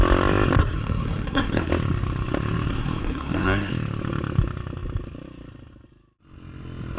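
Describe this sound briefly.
Dirt bike engine, heard from on board, revving up and down in several long surges as the bike rides over a rough field.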